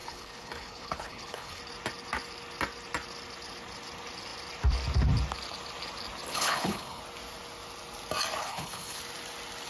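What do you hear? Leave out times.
Vegetables cooking in a hot pan.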